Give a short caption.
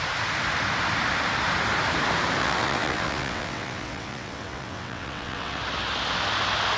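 Sea surf breaking and washing up a pebble beach.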